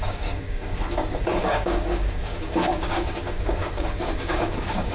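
Light rubbing and a few small clicks as the ignition switch wiring and its plug are worked by hand through a small hole in a Snapper mower's steel front frame, with a sharper click at the very start.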